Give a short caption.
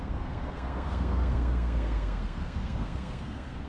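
A vehicle passing in street traffic.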